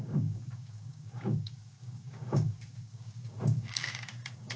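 Soft low thuds at an even pace, about one a second, over a steady low hum, with a brief cluster of clicks a little before the end.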